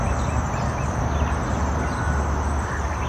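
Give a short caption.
Outdoor river ambience: a steady rushing noise of wind and moving water with a low rumble, a thin high-pitched hum throughout, and scattered faint bird chirps.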